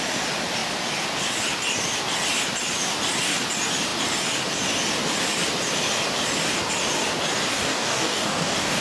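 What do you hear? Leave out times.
Air pump running steadily, blowing air through a hose into a vinyl inflatable ride-on toy, over the wash of ocean surf.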